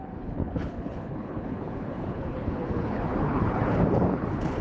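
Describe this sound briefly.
Tatra T2 tram running on its rails.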